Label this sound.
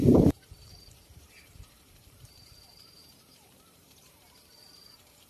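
ambience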